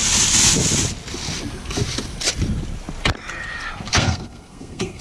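Wind buffeting the microphone in gusts, with two sharp knocks in the second half.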